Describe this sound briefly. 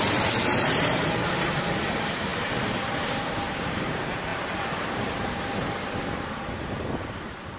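A low-flying business jet passing overhead.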